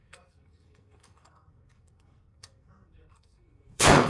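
A single AR-15 rifle shot (.223/5.56) about four seconds in, sharp and loud with a short decaying echo, after a few faint clicks of handling the rifle.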